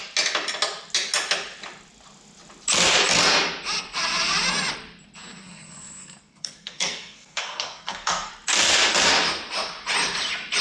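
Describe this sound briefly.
Cordless impact driver running in several short bursts as it works screws loose from a radiator shroud. Tools and metal parts knock and clatter between the bursts.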